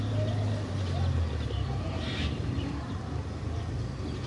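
A steady low mechanical drone, like an engine running, holding an even pitch throughout.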